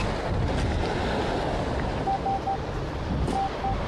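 Wind rumbling on the microphone over surf, then, a little past halfway, a metal detector beeping in short, evenly spaced pulses of one steady tone as it sounds on a target.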